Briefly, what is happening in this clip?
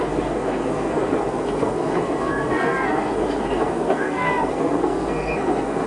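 Steam train with wooden passenger carriages rolling past over a bridge, a steady rumble and clatter of wheels on rails.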